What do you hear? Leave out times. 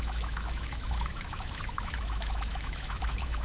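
Floodwater bubbling and trickling up out of an overflowing storm-drain manhole, over a low rumble.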